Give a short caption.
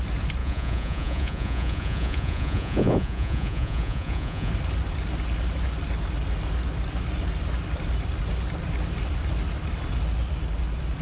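Bicycle riding: a steady low rumble of wind and rolling.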